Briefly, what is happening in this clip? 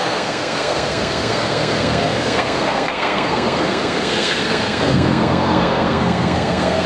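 Steady rushing din of the 1913 Allis-Chalmers steam pumping engine running in its engine house.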